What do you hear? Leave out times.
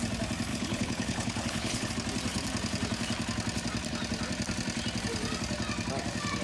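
A small engine running steadily at low speed, with a fast, even chugging beat.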